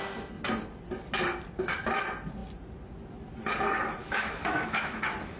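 Sawn timber boards knocking and clattering against each other as they are handled and shifted, an irregular run of sharp wooden knocks, busiest in the second half.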